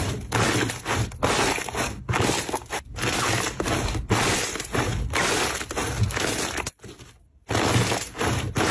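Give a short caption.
Hands squeezing and pressing slime, giving a dense run of sticky pops and crackling clicks.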